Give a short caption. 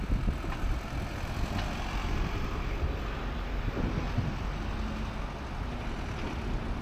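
A large motor vehicle running close by, with a low, steady engine note.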